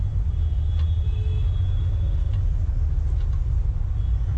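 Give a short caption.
Steady low rumble of an idling vehicle engine.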